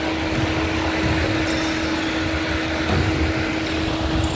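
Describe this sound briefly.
Large standing electric fan running close to the microphone: a steady motor hum, with its airflow buffeting the mic as an uneven low rumble. Faint knocks and sneaker squeaks from a basketball game come through underneath.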